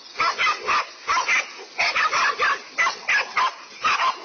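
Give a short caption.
A pack of dogs barking fast and without a break, short sharp barks crowding over one another as they mob and bite at a large snake.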